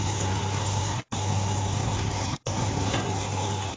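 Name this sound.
baler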